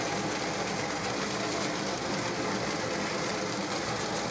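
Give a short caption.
Tractor-mounted reaper cutting standing wheat: its reciprocating cutter-bar knife and drive run together with the tractor engine in a steady, loud mechanical chatter.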